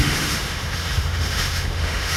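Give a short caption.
Boat motor running steadily underway, with water rushing past the hull and wind on the microphone.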